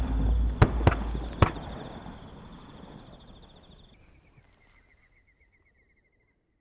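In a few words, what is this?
cracks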